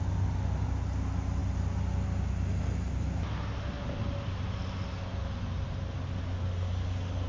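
Komatsu PC200 excavator's diesel engine running steadily under load as the machine digs and swings a bucket of broken asphalt.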